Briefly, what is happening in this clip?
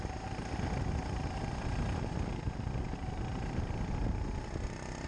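Onboard sound of a kart engine under throttle.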